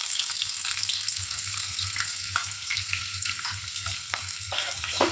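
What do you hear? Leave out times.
Chopped onions dropped into hot cooking oil.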